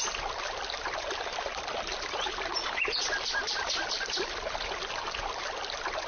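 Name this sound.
bird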